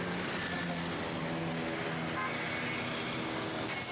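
Road traffic and vehicle engine noise heard from a vehicle in slow, congested city traffic, a steady hum with a low engine drone.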